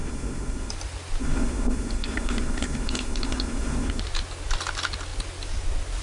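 Typing on a computer keyboard: a short run of keystrokes entering one word, about one and a half to five and a half seconds in, over a steady low hum.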